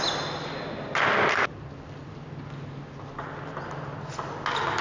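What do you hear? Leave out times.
Table tennis rally: the ball clicking off rubber-faced rackets and the table, each hit with a short high ping, in an echoing hall.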